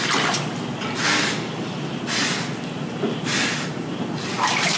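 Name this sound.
dog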